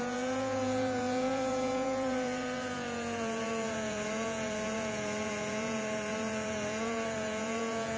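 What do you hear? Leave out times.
Palm orbital sander running against a car's painted body panel, its motor whine dipping and rising as it is pressed and moved, over a steady rubbing hiss of the pad on the paint. It is scuffing the paint dull as prep before custom graphics are painted on.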